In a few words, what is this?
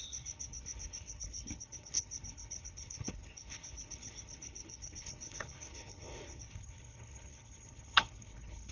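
insect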